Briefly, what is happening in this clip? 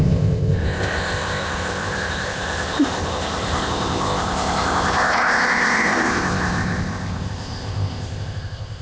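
Scania 143 lorry's V8 diesel engine pulling hard, heard inside the cab; its note climbs and breaks off a few times, as if between gear changes.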